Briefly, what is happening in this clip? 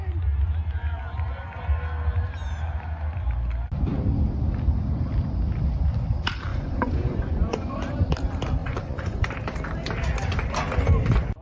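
Baseball bat hitting a pitched ball.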